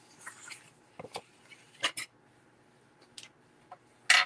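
Sheets of card stock being handled and laid down on a cutting mat: a few short paper rustles and light taps, the loudest one near the end.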